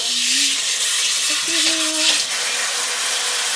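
Handheld shower spraying water in a steady hiss. Two short whining tones come through it about half a second and one and a half seconds in, fitting a scared Pomeranian puppy crying at the water.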